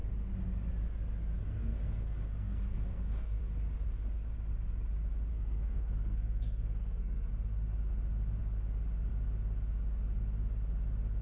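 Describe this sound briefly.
Alexander Dennis Enviro400 MMC double-decker bus on the move, heard from the upper deck: a loud, steady low engine and road rumble.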